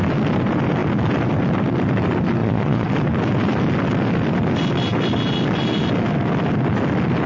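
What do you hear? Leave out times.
Motorcycle riding at steady road speed: the engine runs evenly under heavy wind rush on the microphone.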